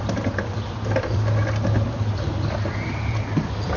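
Child's small bicycle with plastic training wheels rolling over wooden deck boards: faint, irregular light knocks and clicks.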